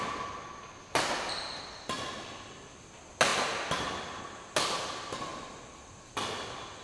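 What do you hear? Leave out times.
Badminton rackets striking a shuttlecock in a rally.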